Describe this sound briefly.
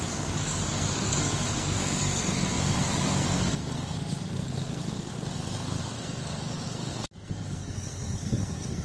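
Diesel engines of loaded sand dump trucks running on a dirt road, in short joined clips whose sound changes abruptly several times.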